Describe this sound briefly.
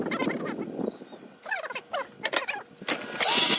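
Cordless jigsaw cutting a pine board.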